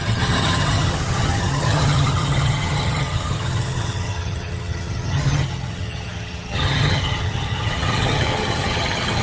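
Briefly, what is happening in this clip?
Small crawler bulldozer's diesel engine running steadily, its pitch sagging briefly and picking up again a few times as the load on the blade changes.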